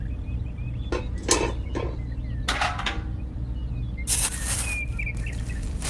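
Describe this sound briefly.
Small tin toy buckets clinking and knocking as they are handled and set down.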